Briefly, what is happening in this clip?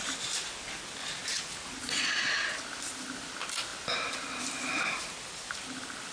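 Paper rustling and crinkling as a sheet of planner paper is handled and peeled, in several short spells, with a few sharp taps or clicks.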